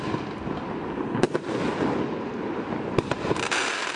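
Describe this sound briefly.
A 16-shot 50mm mine fireworks cake firing.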